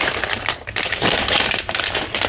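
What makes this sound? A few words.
potato chips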